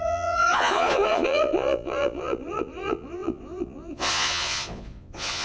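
A woman's exaggerated comic crying: a long high wail that breaks into a quick run of sobs, about four a second, sinking in pitch, then two loud sniffs near the end.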